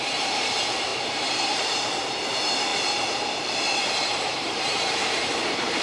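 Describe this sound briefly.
Container freight train passing close by: steady loud rush of wheels on rail.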